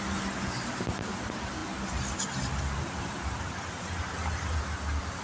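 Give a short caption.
Street traffic on wet pavement: a steady hiss of tyres and the low rumble of passing cars.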